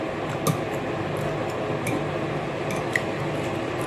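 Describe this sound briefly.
Someone eating instant cup noodles with chopsticks: soft mouth and chewing sounds with a few small clicks, over the steady hum of an electric fan.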